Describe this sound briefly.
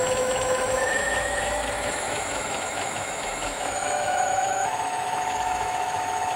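Mini lathe running on a brushless motor driven by an ESC, giving a steady electric whine of several tones.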